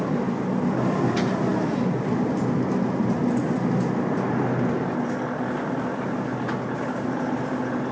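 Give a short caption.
Glass-bottom tour boat's engine running steadily, a low hum heard from inside the hull.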